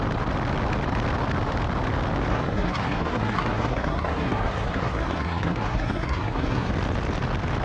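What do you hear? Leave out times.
Wind rushing over the microphone of a camera on a motorcycle at road speed, with the motorcycle's engine and tyres running underneath.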